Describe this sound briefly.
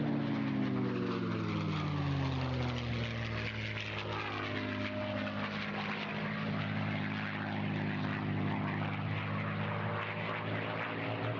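North American P-51D Mustang's Packard Merlin V-12 engine and propeller running at display power in flight.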